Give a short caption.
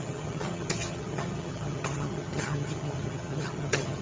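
Wooden spatula stirring macaroni in a nonstick kadai, giving a few scattered sharp clicks and scrapes against the pan over a steady background hum.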